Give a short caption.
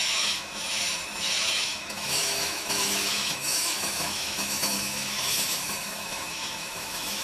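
Hand-held turning chisel cutting into a wooden table-leg blank spinning on a lathe: a continuous rough scraping hiss that swells and eases as the tool is pressed in and moved along.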